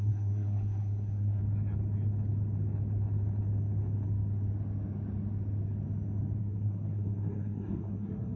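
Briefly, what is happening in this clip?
Cabin noise of a Bombardier Dash 8 Q400 on landing approach, heard inside the cabin beside the propeller: the turboprop engine and six-bladed propeller make a steady low drone over rushing air.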